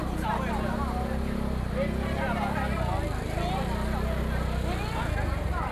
Lane, Section, Sānhé Rd, Sanzhong District - Traditional markets
6 November, 10:28